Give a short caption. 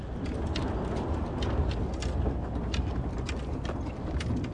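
Footsteps and gear knocking and clicking while walking along a boat dock, over a steady low rumble from a moored boat's idling engine.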